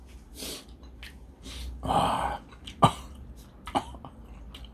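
A man coughing and clearing his throat while eating ramen with a heavy dose of chili powder: a breathy hacking burst about two seconds in, then a sharp cough, then a smaller one, a reaction to the chili heat.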